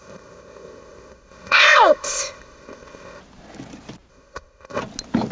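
A person's loud cry, about half a second long and falling steeply in pitch, followed by a shorter second burst. A few sharp clicks and knocks come near the end.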